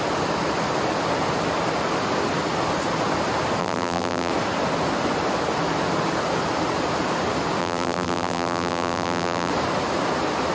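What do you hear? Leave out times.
Rushing water of a fast-flowing river or cascade, a steady even rush.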